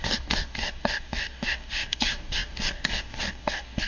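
A utensil scraping and stirring inside a plastic tub in quick, even strokes, about six a second.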